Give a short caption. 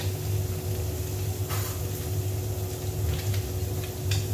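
Metal spatula scraping and clinking against a wok while diced vegetables and egg fry in oil.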